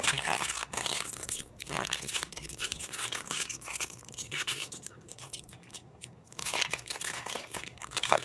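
Latex twisting balloons rubbing and crackling against each other and the hands as they are twisted and wrapped, a dense run of rubs that eases off for a moment past the middle.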